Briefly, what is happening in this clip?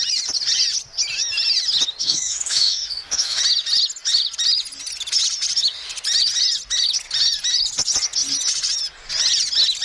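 Bird-lure recording of sunbirds calling, the 'kolibri ninja' and 'sepah raja' sounds used to attract small birds. It is a dense, nearly unbroken stream of rapid, high-pitched chirps and twitters, with a few short breaks.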